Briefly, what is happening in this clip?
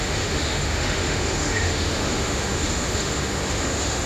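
Morning city ambience heard from a high balcony: a steady low hum of the city, with many small birds chirping in short calls throughout, and a faint steady high-pitched tone.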